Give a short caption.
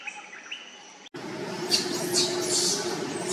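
Wild birds chirping, with runs of short falling chirps over a quiet steady background.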